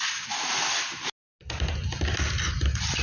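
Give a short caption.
Hand-tool work on an olive-wood board: separate stretches of scraping and rubbing as a template is marked out and fixed with a screw.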